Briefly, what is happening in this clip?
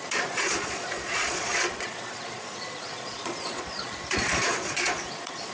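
Metal spatula scraping and tapping in an aluminium pan and against the smoker grate as marinated ribs are lifted onto the grill, in a series of short, irregular scrapes and clicks.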